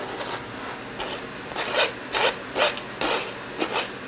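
Palette knife scraping and flicking paint onto a stretched canvas. A light rub gives way, about two seconds in, to short quick strokes, about two a second.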